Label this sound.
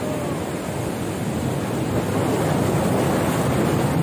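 ocean waves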